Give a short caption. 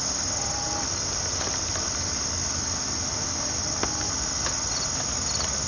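Insect chorus.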